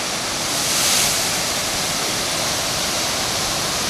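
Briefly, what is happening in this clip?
Heavy, choppy surf breaking over a rocky shore.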